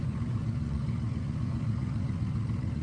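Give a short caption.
Porsche 964 Carrera 2's air-cooled 3.6-litre flat-six running through a Fabspeed cup pipe (primary muffler bypass) and Dansk G-pipe, idling steadily and warm.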